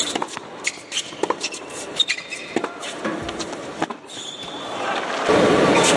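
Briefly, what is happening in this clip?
Tennis being played on an indoor hard court: repeated sharp racket strikes and ball bounces through the rallies, with shoe squeaks on the court surface.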